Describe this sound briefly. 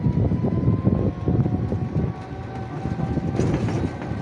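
Ride inside an open e-rickshaw: the metal frame rattles over the paving.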